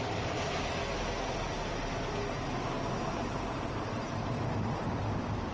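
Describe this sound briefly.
Subaru Impreza WRX's turbocharged flat-four boxer engine idling.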